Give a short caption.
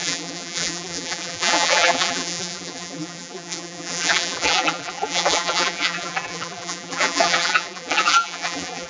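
Beer cans and plastic litter being picked up from the forest floor and stuffed into a nylon sack: irregular crinkles, clicks and rustles.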